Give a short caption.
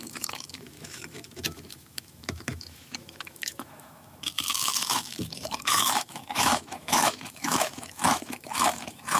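Close-miked eating sounds.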